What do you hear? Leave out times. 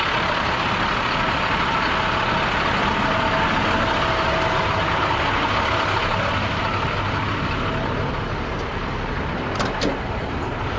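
International truck's diesel engine started with the key.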